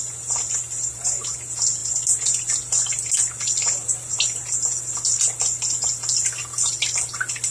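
Shell being cracked and picked off a hard-boiled egg fresh from ice water: a run of small, irregular crackles and clicks, with water dripping.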